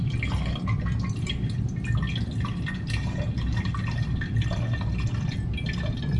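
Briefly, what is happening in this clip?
Whiskey poured slowly from a glass bottle into the narrow neck of a glass decanter: a steady trickle with many small drips.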